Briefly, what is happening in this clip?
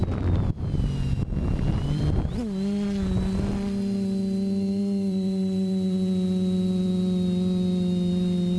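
FPV quadcopter's electric motors and propellers buzzing.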